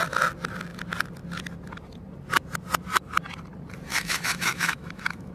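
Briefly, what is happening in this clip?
Velcro-joined plastic toy fruit halves being pulled apart with a scratchy tearing and pressed back together, mixed with clicks and taps of hard plastic pieces on a plastic cutting board. It comes in several bursts with short quiet gaps.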